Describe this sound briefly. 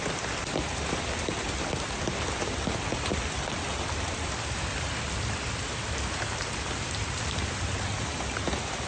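Steady rain falling.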